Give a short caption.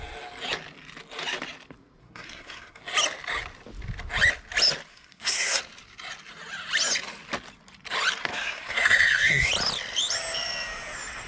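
Small 1/18-scale electric RC car driving hard.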